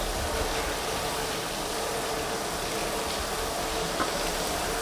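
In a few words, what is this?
water spray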